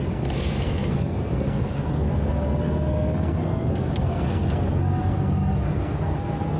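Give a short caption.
Articulated NABI 60-BRT city bus heard from inside the cabin while under way: a steady low engine rumble and road noise, with a whine that rises in pitch as the bus picks up speed. The whine climbs again more slowly.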